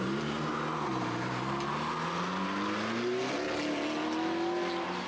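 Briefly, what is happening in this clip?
Supercar engine revving as the car pulls away: its pitch dips and rises a couple of times.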